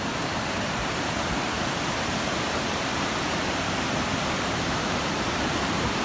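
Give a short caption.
Muddy river in flood rushing over and through a bamboo fish weir (yana): a loud, steady wash of cascading water, the current running strong.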